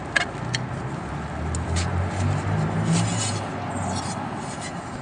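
A few light clicks and knocks as the sump pump is handled, over a low rumble that swells about half a second in and fades away after the middle.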